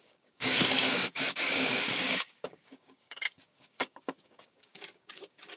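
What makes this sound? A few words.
drill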